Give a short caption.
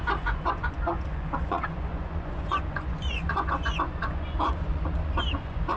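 A flock of chickens clucking continually while feeding.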